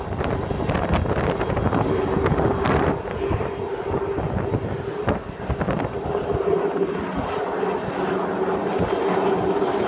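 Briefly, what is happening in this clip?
Aérospatiale Lama helicopter flying overhead with an underslung long line: a steady rotor chop with a constant engine tone over it.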